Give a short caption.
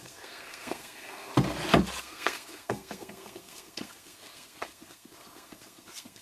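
Light metallic clicks and knocks from hand work on a small steam engine's oil pump.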